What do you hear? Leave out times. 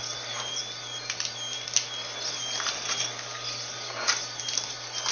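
Green Star Twin Gear juicer running, a slow masticating juicer: a steady motor hum under irregular crackling and snapping as its twin gears crush leafy greens pushed down the feed chute. A faint, high wavering whine comes and goes over the hum.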